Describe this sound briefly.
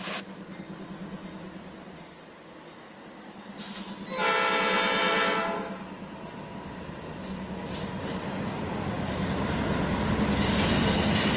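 Nathan P5 horn on a Norfolk Southern Dash 9 (C44-9W) locomotive sounding the grade-crossing signal, long, long, short, long, while the double-stack intermodal train rolls past with wheels clacking over the rail joints.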